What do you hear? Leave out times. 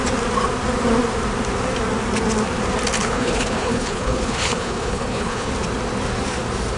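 Honeybees buzzing steadily around a hive whose boxes are lifted off the bottom board, a dense hum, with a few light clicks.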